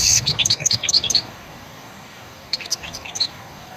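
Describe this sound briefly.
Wild Algerian goldfinch (European goldfinch) singing: fast, twittering, trilling phrases run one into another.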